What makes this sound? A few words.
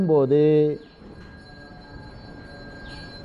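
man speaking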